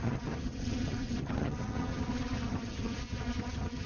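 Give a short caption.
Quadcopter drone's motors and propellers humming at a steady pitch that shifts slightly now and then, with wind rushing over the microphone.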